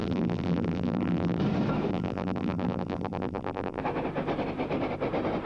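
Steam locomotive working a train, its exhaust beating steadily about twice a second. After a couple of seconds it gives way to a quicker, lighter rhythm of beats as the train runs on.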